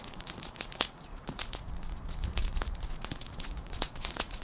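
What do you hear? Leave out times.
Campfire crackling, with irregular sharp snaps and pops from the burning wood.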